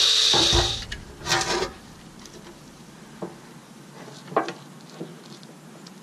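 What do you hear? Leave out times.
Cordless drill running under load in two bursts.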